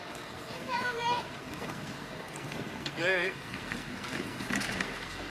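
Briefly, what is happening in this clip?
Mostly voices: several short, high-pitched wavering calls from a child.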